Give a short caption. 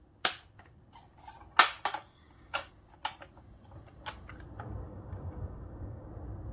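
Hard plastic lantern parts handled by hand: a string of separate clicks, taps and knocks as the base's battery cover is taken off and the base is twisted back on.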